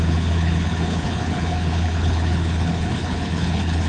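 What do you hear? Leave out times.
Compact tracked rice combine harvester running steadily while it cuts and threshes rice, a loud low engine hum with the machinery's whir over it.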